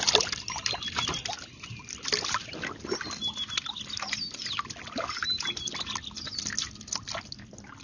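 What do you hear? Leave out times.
Muddy water trickling and pouring down a mud channel into a small mud-walled pit trap, with catfish splashing and thrashing in the shallow water in irregular sharp slaps.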